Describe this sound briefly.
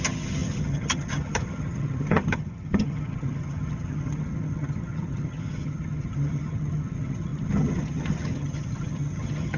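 Car cabin noise while driving: a steady low engine and road rumble, with scattered sharp clicks and rattles as the car rolls over a rough dirt road.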